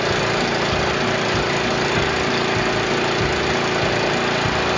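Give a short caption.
Honda GX340 single-cylinder generator engine running steadily at a constant speed, now fitted with the correct OEM Honda carburetor gaskets; the wrong aftermarket gaskets were what had kept it from running right.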